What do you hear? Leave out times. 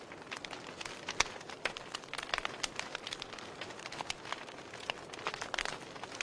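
Wood log burning in a fireplace: irregular crackling and small pops over a soft hiss of flame.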